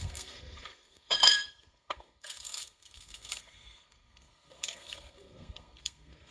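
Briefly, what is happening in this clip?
Metal hardware and an aluminium rod clicking and clinking against a plastic outboard motor mount and stone paving as the mount is assembled by hand.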